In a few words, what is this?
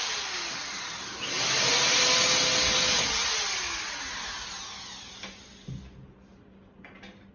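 drill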